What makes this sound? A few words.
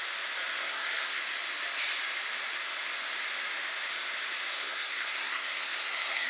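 machine noise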